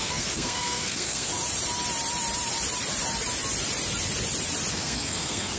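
Waterfall rushing: a steady, even hiss of falling water with no breaks.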